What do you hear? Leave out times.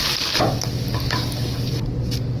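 Beaten egg sizzling in hot oil in a wok as it is poured in and stirred with chopsticks.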